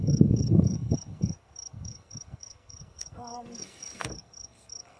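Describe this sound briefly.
Steady insect chirping.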